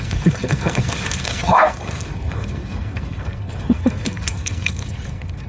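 Dogs at play, one giving a single loud bark about one and a half seconds in, followed by a few shorter, quieter sharp sounds.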